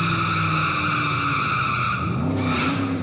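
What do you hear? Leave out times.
Fifth-generation Chevrolet Camaro drifting.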